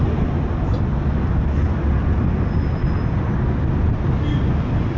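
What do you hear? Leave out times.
City bus running through traffic, heard from inside: a steady engine hum with road and traffic noise.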